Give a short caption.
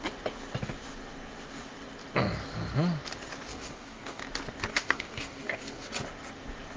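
Plastic snack packets crinkling and tapping as they are handled and packed into a cardboard box, with scattered small clicks.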